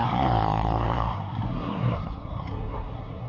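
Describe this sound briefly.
Motocross dirt bike engines revving hard and easing off as the bikes ride around the track, rising and falling in pitch. The sound swells in several waves as bikes pass and drops back between them.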